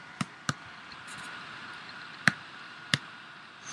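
Four sharp computer mouse clicks over faint room hiss: two in quick succession about half a second in, then two more about two and a half and three seconds in, the third the loudest.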